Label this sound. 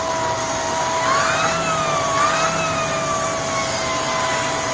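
vacuum cleaner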